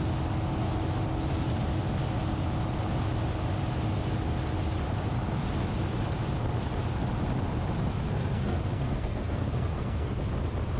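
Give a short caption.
Kawasaki Vulcan 900 V-twin motorcycle cruising at steady highway speed, its engine drone mixed with loud wind rush on the camera microphone.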